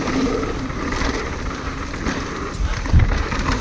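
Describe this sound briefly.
Norco Range enduro mountain bike descending a dirt trail at speed: a steady rolling rush of tyres over dirt and rocks, broken by three heavy low thumps.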